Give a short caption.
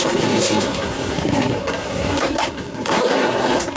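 Two Beyblade Burst tops, one of them Guilty Longinus on the all-metal Charge Metal Dash driver, spinning in a plastic stadium.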